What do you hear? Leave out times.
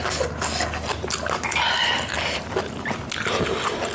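Close-miked chewing of rice and kimchi: wet mouth sounds and crunchy bites in scattered bursts, with small clicks between them.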